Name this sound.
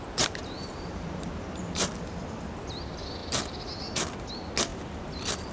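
ferro rod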